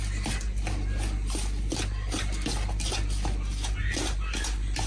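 Fingers mixing dry gram flour, rice flour and spices by hand in a bowl: faint, soft rustling strokes, two or three a second.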